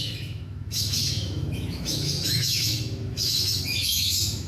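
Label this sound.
squirrel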